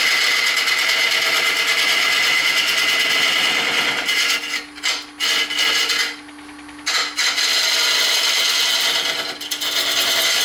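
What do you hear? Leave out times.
A turning gouge cutting a spinning resin-and-burl hybrid blank on a wood lathe, making a steady hissing, scraping cut.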